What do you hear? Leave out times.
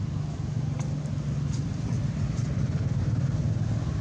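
A steady low rumble, such as a distant engine makes.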